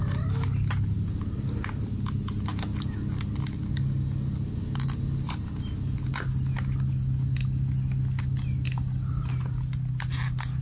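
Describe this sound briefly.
Stiff clear plastic lure packaging being handled and prised open by hand: scattered clicks and crackles of plastic, over a steady low hum.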